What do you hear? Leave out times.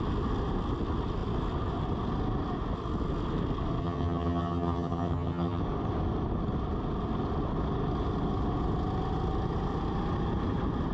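Rental go-kart at racing speed: its motor runs hard under a heavy, steady rumble, and its pitch climbs slowly a few times as the kart accelerates.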